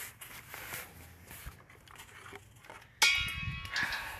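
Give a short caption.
Footsteps on a concrete floor and the rustle and knock of things being handled.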